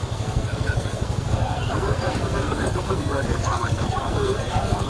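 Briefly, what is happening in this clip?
A motor vehicle's engine running steadily throughout, with indistinct voices over it.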